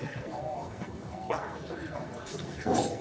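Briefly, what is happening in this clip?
Background voices of players and spectators talking in an indoor bowls hall, with a few short sharp knocks.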